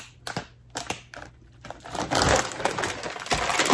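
Plastic wrapper of an Oreo cookie package crinkling as it is handled and opened: a few light clicks at first, then about two seconds of dense, continuous crinkling.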